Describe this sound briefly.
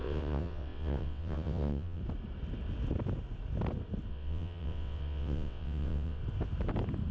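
Motorbike engine running under way, with heavy wind buffeting on the microphone.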